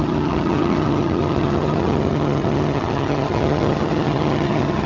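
Piper Cherokee 180's four-cylinder Lycoming engine and propeller running at steady power in flight, a constant drone heard inside the cabin.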